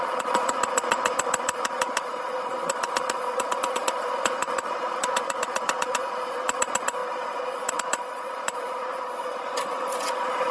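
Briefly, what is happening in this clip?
Hammer striking hot steel on an anvil.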